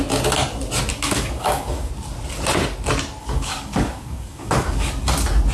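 Scissors snipping into cardboard: faint, irregular cuts and clicks.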